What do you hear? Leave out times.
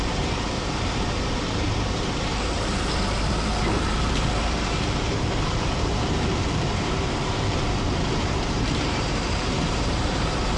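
BMC 1100FE single-decker bus heard from inside the cabin while driving: steady diesel engine running with road and body noise.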